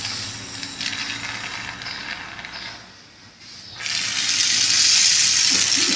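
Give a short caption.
Freshly lit oxy-gas micro brazing torch (microautógena) hissing.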